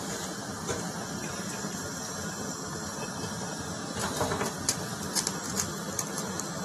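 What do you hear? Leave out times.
Pork pieces frying in hot oil in a frying pan: a faint sizzle with scattered crackles and pops.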